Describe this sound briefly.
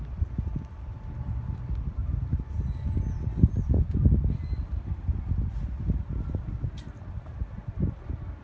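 Low, irregular rumbling and thumping on a handheld phone's microphone as it is carried along on foot, the kind of noise left by wind and handling.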